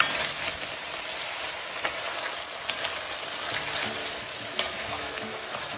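Chicken pieces sizzling in oil and their own juices in a pot while a spatula stirs and turns them, with a few light knocks of the spatula against the pot.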